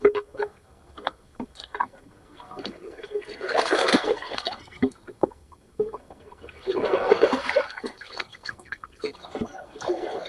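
Shallow rock-pool water sloshing and splashing twice as a hand dips a small caught fish into it. Small clicks and knocks from handling the fish and lure come in between.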